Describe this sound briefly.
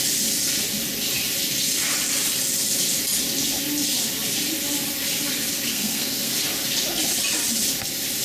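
Steady hiss of running water, swelling slightly now and then, with a few faint clicks.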